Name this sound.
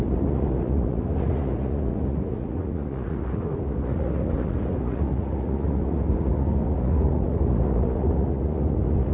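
rumble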